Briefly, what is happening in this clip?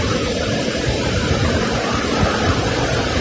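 SEPTA Silverliner IV electric multiple-unit standing at the platform, its ventilation and air-conditioning fans running with a steady rushing noise.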